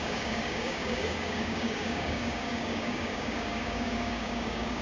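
Steady mechanical hum of a docked cruise ship's machinery and ventilation, with a low, uneven rumble of wind on the microphone.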